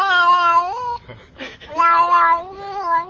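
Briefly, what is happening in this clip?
Angry domestic cat yowling in long, drawn-out threatening calls with a wavering pitch, four in a row with short pauses between them.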